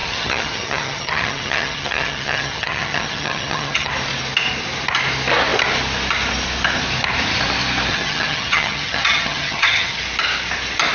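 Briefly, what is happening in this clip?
Wooden mallet tapping a carving chisel into a wooden board: a run of sharp taps at an uneven pace.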